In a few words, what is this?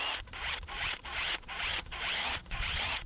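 cordless drill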